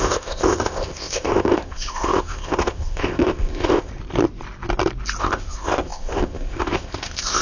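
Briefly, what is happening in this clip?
Thin sheets of ice being bitten and chewed close to the microphone: a rapid, irregular run of crisp, brittle crunches.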